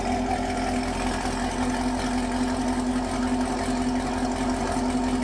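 Chevrolet Camaro SS 1LE's 6.2-litre V8 idling steadily, heard at the exhaust tips, with an even, unchanging note. The car has a P12FF cylinder-deactivation (V4 mode) fault code set, which the owner links to the exhaust tone trying to change and then kicking back.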